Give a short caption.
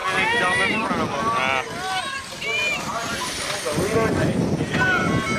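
Many spectators' voices overlapping and calling out at once, mixed with the whine of electric RC race cars running on the oval track.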